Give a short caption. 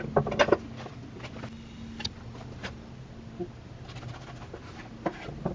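Steady low electrical hum, with scattered light knocks, clicks and rubs of things being handled on a work surface.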